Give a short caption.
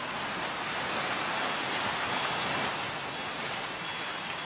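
Wind chimes ringing with scattered high notes over a rushing wash of ocean surf.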